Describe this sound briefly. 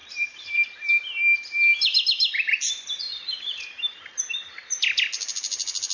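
Common nightingale singing in phrases of rapid repeated notes and trills.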